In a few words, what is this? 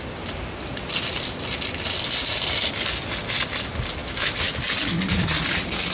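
puppy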